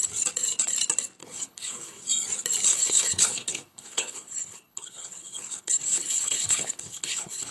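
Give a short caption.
A wire whisk stirring a thick cocoa sauce in a metal pot, scraping and clinking against the pot's sides in quick, uneven strokes.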